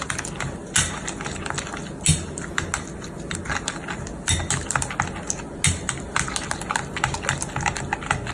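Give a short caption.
Wooden chopsticks beating pancake batter in a glass bowl, clicking irregularly against the glass.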